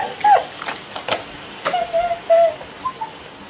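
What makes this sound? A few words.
laughter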